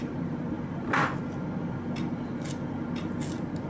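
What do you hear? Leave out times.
Kitchen knife cutting through a firm raw green mango held in the hand: faint, crisp clicks as the blade slices.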